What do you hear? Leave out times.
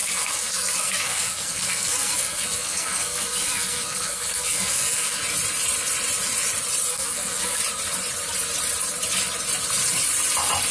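Kitchen tap running steadily into a stainless steel sink while plastic dishes are rinsed and rubbed under the stream. A few brief knocks come as the dishes are handled.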